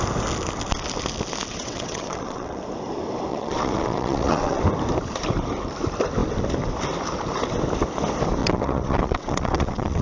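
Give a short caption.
Wind buffeting the microphone over water splashing and sloshing against a small boat's hull as it moves through choppy sea.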